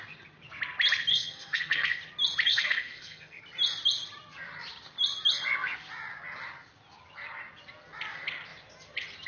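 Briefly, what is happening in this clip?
Caged common quails calling over and over, many short, sharp calls overlapping one another.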